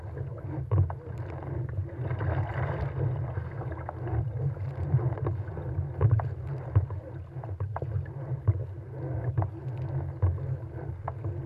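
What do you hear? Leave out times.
Choppy sea water sloshing and slapping against the hull of an ocean kayak running downwind, with irregular splashes from paddle strokes over a steady low rumble.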